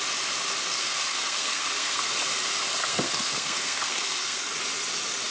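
Steady sizzling hiss of top sirloin browning in a pot on a camp stove, with a single soft knock about two and a half seconds in.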